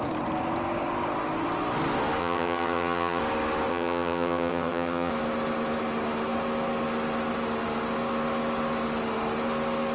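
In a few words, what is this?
wood chipper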